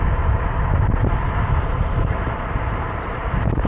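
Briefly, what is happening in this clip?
Wind buffeting the microphone of a moving road bicycle, a constant low rumble with road noise.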